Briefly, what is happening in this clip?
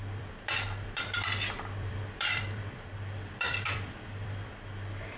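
Metal spoon clinking and scraping against a steel plate and glass bowl while chopped vegetables are scooped out.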